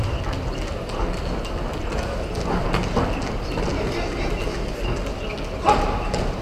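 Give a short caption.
Sounds of an amateur boxing bout in a hall: the boxers' feet stepping and shuffling on the ring canvas with occasional knocks of gloves landing, over voices calling out in the hall.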